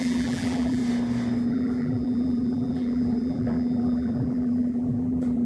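FlexiSpot Pro Plus (E7) electric standing desk's lift motors running as the desk rises to its stored standing height: a quiet, steady hum with a faint high whine that stops about four and a half seconds in.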